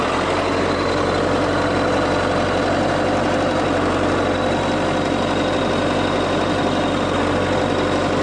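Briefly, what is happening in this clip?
John Deere 450C crawler's diesel engine running steadily, its note changing briefly a few times as the transmission is shifted during a pressure test.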